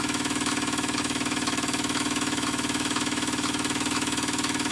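EngineDIYShop Retrol SE-02 model steam engine running steadily with a fast, even beat as it drives a small OKMO P71 water pump.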